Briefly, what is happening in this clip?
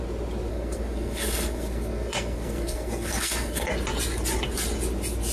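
A serving spoon clicking and knocking against a ceramic plate and a pot while rice is spooned out, a few scattered taps.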